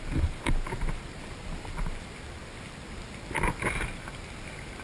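Underwater knocks and clicks from handling the speargun-mounted camera. A muffled low rumble leads into a sharp click less than a second in, and a cluster of knocks comes a little past halfway, over a faint hiss.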